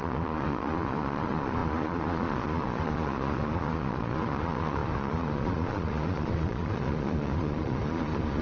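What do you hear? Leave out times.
KTM 890 SMT motorcycle, a parallel-twin, cruising at a steady speed: continuous engine, road and wind noise on the rider's microphone.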